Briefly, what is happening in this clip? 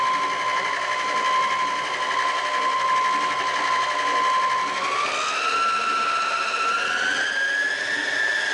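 Kenmore Elite Ovation tilt-head stand mixer motor starting up and running with a steady whine, beating butter and sugar as eggs are added.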